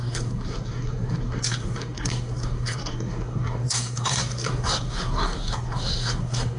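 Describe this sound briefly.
Close-up chewing and crunching of food.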